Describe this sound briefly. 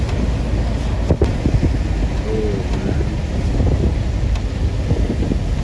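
Steady low rumble and rushing noise of a vehicle driving on a wet road, with wind buffeting the microphone.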